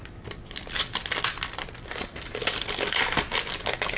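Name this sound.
card pack wrapper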